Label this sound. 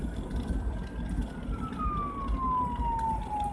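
siren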